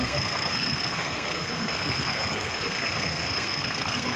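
Night insects, crickets, keeping up a faint, steady high-pitched trill over a soft background hiss.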